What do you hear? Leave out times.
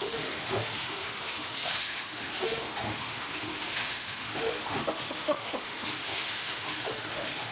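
Water running and splashing in a bathtub while a small Yorkshire terrier is washed by hand.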